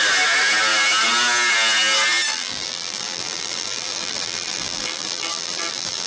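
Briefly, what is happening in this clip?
Angle grinder running and cutting into carbon fibre. Its motor starts with a steady whine and gives short louder bites.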